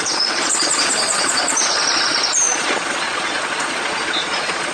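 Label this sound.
duck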